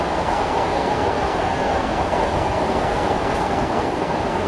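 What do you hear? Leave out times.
Steady running noise of an ER2T electric multiple unit at speed, heard from inside the passenger coach.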